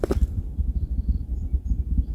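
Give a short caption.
A steady low rumble throughout.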